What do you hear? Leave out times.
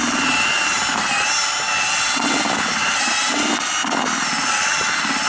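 Cordless drill running steadily with a wire paddle whisk, churning damp fishing groundbait in a plastic bucket, with a few sharp knocks along the way.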